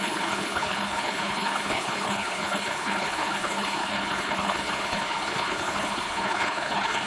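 Electric-motor-driven wood lathe running with a steady hum while a hand-held turning chisel cuts a spinning wooden spindle, giving a steady hiss of the cut.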